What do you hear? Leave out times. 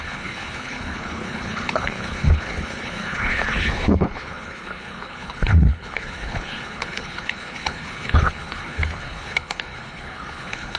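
Rain and traffic on a wet multi-lane city road: a steady hiss of rain and tyres on water, with frequent sharp ticks and a few low thumps.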